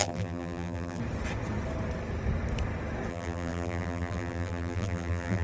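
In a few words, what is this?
jet aircraft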